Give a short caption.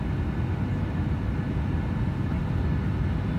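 Steady low rumble of a jet airliner's engines and airflow heard from inside the passenger cabin during the descent on approach to landing, with a faint steady whine above it.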